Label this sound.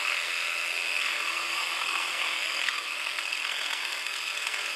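jigsaw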